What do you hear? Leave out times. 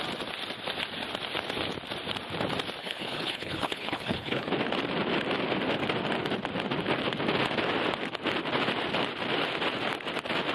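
Hurricane wind and driving rain battering the microphone.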